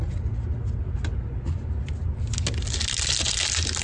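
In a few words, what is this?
card pack wrapper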